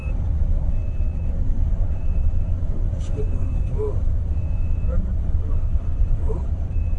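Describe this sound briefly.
Steady low rumble of engine and tyre noise heard inside a car cabin while it drives along at road speed.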